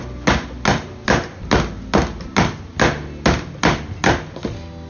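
Round aluminium cake pan full of cheesecake batter being knocked down repeatedly on a stainless steel counter to level the batter: a steady run of sharp knocks, about two and a half a second. The knocking stops shortly before the end.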